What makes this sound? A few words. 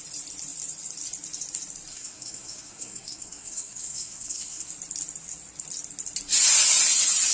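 frying oil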